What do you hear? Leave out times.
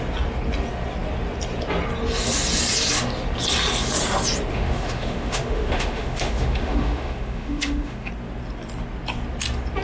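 Cutlery clicking and scraping on a plate while a meal is eaten.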